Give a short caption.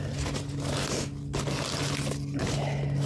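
Leaves crackling and snapping as large brassica leaves are torn off the plants and handled, with many short crisp crackles.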